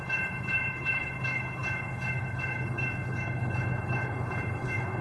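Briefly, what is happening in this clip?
Railroad grade-crossing warning bell ringing in even, rapid repeats, coming on abruptly as the crossing circuit detects the approaching train.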